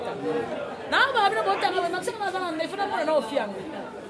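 Speech only: people talking, with a brief pause about a second in.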